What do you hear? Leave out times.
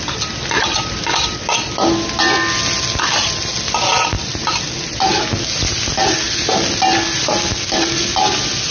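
Sliced shallots and garlic sizzling in hot oil in a wok, while a metal spatula stirs them, scraping and clinking against the wok at irregular intervals with short metallic rings.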